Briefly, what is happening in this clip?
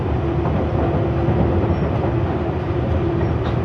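Auckland AM class electric multiple unit heard from inside the carriage while running at speed.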